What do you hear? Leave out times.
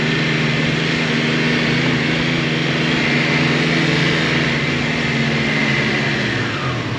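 Motorcycle engine running steadily at low town speed, heard through the bike-mounted camera's microphone with road and wind noise.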